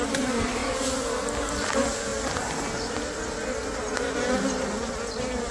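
A swarm of Asian honeybees (Korean native bees) buzzing as it settles into a cluster during swarming: a steady hum, slightly wavering in pitch. Two sharp clicks stand out in the middle, a couple of seconds apart.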